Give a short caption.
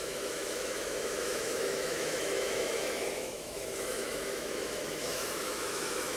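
Gas welding torch flame hissing steadily as it plays on a cracked bell, heating it to temperature for brazing the cracks with silver solder.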